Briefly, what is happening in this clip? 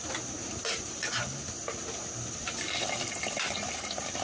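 Kitchen utensils clinking and knocking against pots and dishes in irregular strikes, as in cooking and stirring.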